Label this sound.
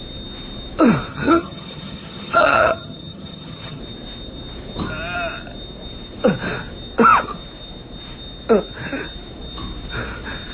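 human groan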